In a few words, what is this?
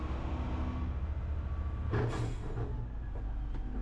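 garbage truck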